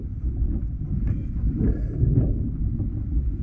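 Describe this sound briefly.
Steady low rumble of a moving passenger train heard from inside the coach at an open window, with some wind on the microphone.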